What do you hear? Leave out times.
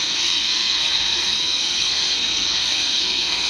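Engine-driven car-wash machinery running: a loud, steady hiss over a low mechanical hum that does not change.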